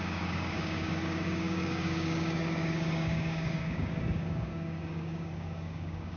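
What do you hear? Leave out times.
International Harvester 1486 tractor's turbocharged six-cylinder diesel running steadily under load while pulling a Kinze six-row planter.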